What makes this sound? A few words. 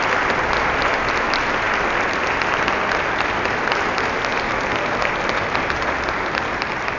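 applause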